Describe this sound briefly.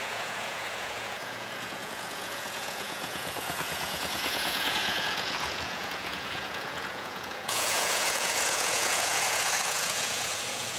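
OO gauge model trains running around the layout: small electric motors whirring and wheels rolling on the track, swelling and fading as the locos pass close to the camera and draw away.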